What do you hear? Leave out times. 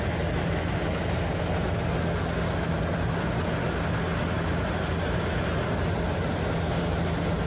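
Steady low mechanical hum of workshop machinery, with a few faint clicks and short hisses.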